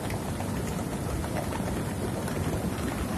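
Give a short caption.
Heavy rain falling steadily, with scattered sharp drop ticks, over the rush of muddy floodwater.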